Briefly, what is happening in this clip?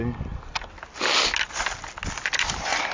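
Footsteps crunching through deep dry leaf litter.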